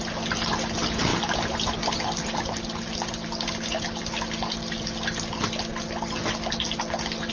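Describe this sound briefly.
Water trickling and bubbling steadily, a dense run of small drips and splashes, over a low steady hum.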